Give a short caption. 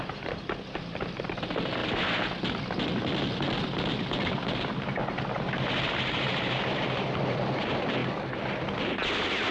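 Film-soundtrack machine-gun and rifle fire.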